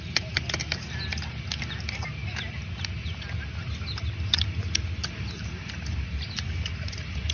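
Eating sounds: scattered clicks and smacks of chewing and of chopsticks against a steel plate, over a steady low rumble of wind on the microphone.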